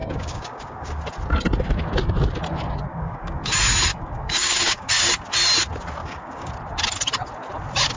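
Cordless drill boring pilot holes into a 1/2-inch MDF panel in several short bursts, starting about three and a half seconds in, followed by shorter bursts from a cordless impact driver near the end. Low knocks of the boards being handled come before the drilling.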